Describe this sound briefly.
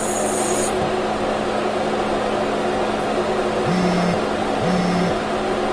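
Microwave oven running with a steady hum.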